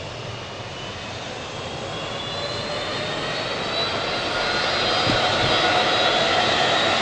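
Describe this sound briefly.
Boeing 757's twin turbofan engines spooling up for take-off.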